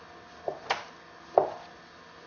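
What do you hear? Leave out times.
Chef's knife cutting a block of white cheese into cubes, the blade knocking on a wooden cutting board.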